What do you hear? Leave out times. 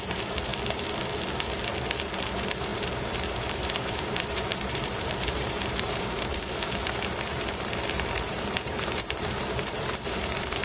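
Whole fish sizzling and spitting as they grill on aluminium foil in a metal pan.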